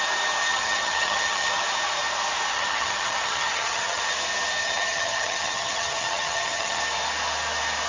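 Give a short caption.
Handheld blow dryer running steadily, blowing a dog's coat dry: an even rush of air with a thin, steady high whine.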